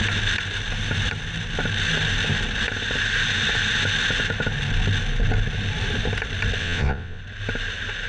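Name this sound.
wind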